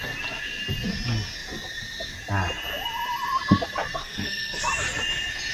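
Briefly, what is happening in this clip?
Bamboo poles knocking and clattering now and then as a rafter frame is handled and fitted, over a steady high-pitched drone of forest insects.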